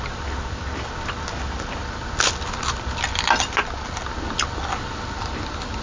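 Crisp crunches of a waffle cone being chewed: a few sharp crackles, the loudest near the middle, over a low steady hum.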